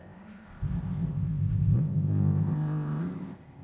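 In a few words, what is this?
car engine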